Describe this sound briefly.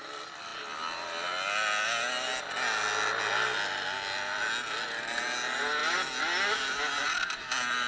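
Dirt bike engine heard from the bike itself, revving up and down again and again as it rides round a motocross track.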